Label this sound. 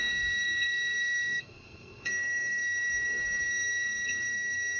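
multimeter beeper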